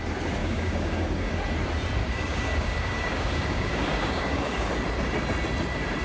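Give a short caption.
Grade-crossing bells ring with a steady pulse as a Canadian Pacific freight approaches.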